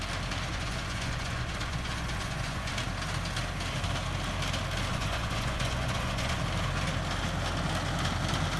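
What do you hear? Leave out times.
Massey Ferguson 385 tractor's four-cylinder diesel engine running steadily under load while driving a front-mounted reaper through standing wheat, with the clatter of the cutting gear. It grows steadily louder as the tractor comes closer.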